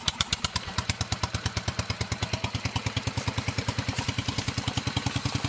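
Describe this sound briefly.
Petter single-cylinder petrol engine running with a rapid, even beat, driving a Southern Cross Billabong crosshead water pump by a flat belt.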